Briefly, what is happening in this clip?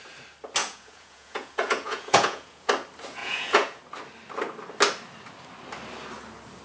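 Irregular clicks, knocks and rattles of a scooter's plastic front body panels being worked loose by hand.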